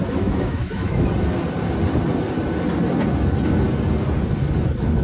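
Loud steady rush of wind buffeting the microphone, mixed with the noise of a parked jet airliner, with a thin steady high whine above it.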